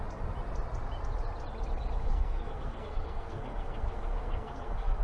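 Outdoor ambience with wind rumble on the microphone. From about one and a half seconds in until near the end, a trill of rapid short high notes, about eight a second, comes from a small animal.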